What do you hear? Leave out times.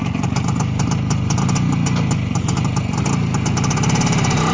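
Neval Minsk 125's single-cylinder two-stroke engine running steadily.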